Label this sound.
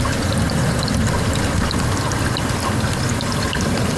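stream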